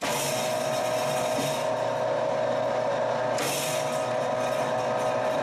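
A Baker Leader LB-503 planetary mixer starts up suddenly about half a second in, and its motor and gear drive then run steadily at one pitch. A brief clatter about three and a half seconds in comes as the speed-change lever is worked while the mixer runs.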